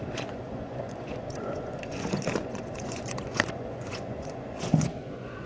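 Scattered faint clicks, ticks and scrapes with a soft thump about four and a half seconds in: handling noise of a phone camera being moved about against the side of an ant farm enclosure.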